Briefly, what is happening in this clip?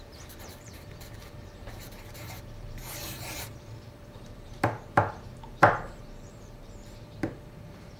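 Pencil scratching and rubbing on paper as a plan is drawn.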